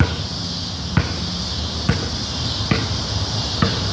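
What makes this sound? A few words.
basketball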